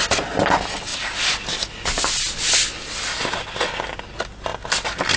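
Paper rustling and crinkling as the pages of a large printed instruction booklet are handled and turned, with a few sharp clicks and a brief rushing swish near the middle.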